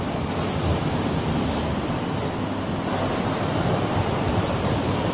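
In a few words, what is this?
surf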